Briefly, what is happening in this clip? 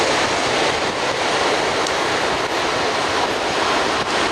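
Surf breaking on a sandy ocean beach, a steady wash of noise, with wind gusting on the microphone.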